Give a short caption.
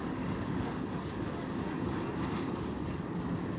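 Tank cars of a freight train rolling past at close range: loud, steady rumble and rattle of steel wheels on the rails, with clickety-clack over the rail joints.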